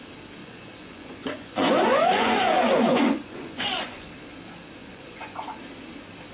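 Inebriator cocktail machine's motor-driven glass carriage travelling along its rail, the motor's whine rising in pitch and then falling as it speeds up and slows to a stop at the first bottle. Two shorter mechanical noises follow, about a second and about three and a half seconds later, as the machine starts pouring.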